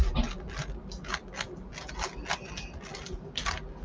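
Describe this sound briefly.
3x3 speedcube being turned while it is scrambled.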